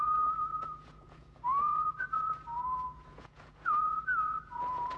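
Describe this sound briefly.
A man whistling a slow tune in held notes with a slight vibrato, some notes swooping up into pitch. A few sharp clicks and rustles come in between.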